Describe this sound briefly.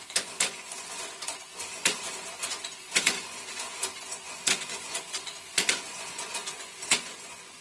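LEGO Technic great ball contraption sweeper module running: small plastic balls clatter and click as the geared sweeper arms push them along, over a faint steady motor hum.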